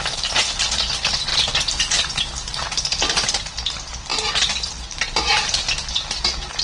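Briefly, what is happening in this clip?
A chicken egg frying in hot oil in a pan, sizzling and crackling steadily as the edges of the white crisp and brown. A metal spatula scrapes and taps against the pan now and then.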